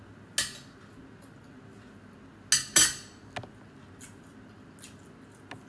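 Eating by hand at a plate of fried tilapia: a few short, sharp clicks and crackles, the loudest about two and a half seconds in, over a steady low hum.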